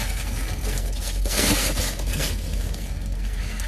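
Paper and plastic food packaging rustling and crinkling as it is handled, loudest about one and a half seconds in.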